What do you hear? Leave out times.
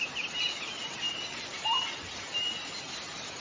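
Blue-throated motmot calling.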